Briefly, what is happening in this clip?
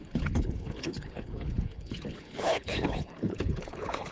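Irregular knocks, clatters and rustles of a fish being reeled in and landed on a bass boat: a spinning reel cranked, the rod and gear bumping against the boat.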